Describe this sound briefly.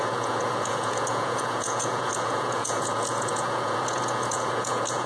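Light, irregular clicks and ticks of small metal and plastic parts as a starter motor's brush holder assembly is handled in the fingers, over a steady background hum.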